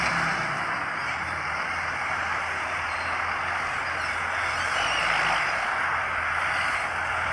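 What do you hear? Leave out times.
John Deere 6620 tractor's six-cylinder diesel engine working steadily under load as it pulls a three-furrow mouldboard plough, its low drone shifting slightly in pitch, with a steady rushing hiss over it.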